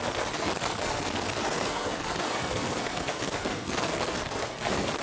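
Fireworks going off in a loud, continuous crackle of many rapid small bangs.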